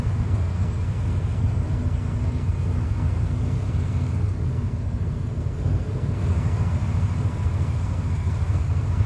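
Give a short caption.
Caterpillar 3208 V8 turbodiesel of a 1987 Ford C8000 fire engine running under way, heard from inside the cab as a steady low drone.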